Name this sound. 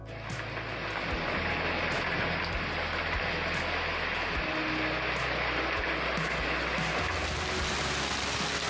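rain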